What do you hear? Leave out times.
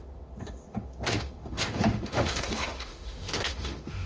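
Hood of a snow-covered Jeep Grand Cherokee WJ being unlatched and lifted open: a few sharp clicks and knocks.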